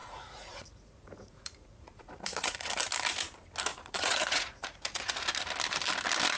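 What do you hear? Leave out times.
Clear plastic wrapper around a stack of trading cards being torn open and crumpled.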